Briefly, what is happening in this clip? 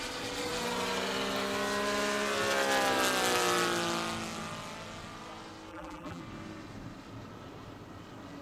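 Propeller engines of radio-controlled scale warbird models in flight.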